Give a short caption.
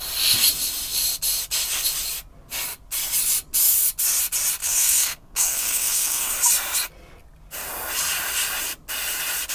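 Airbrush spraying paint, its hiss of air switched on and off in short bursts by the trigger.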